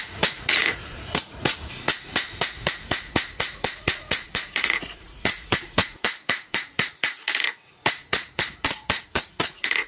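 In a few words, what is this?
hammer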